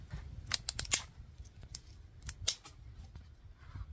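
Dry twigs being snapped by hand, a string of sharp cracks in small clusters: about four in quick succession around a second in, three more a couple of seconds later, and one at the end.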